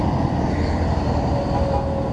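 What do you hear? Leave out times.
Sport motorcycle engines idling together, a steady low running sound, with road traffic passing.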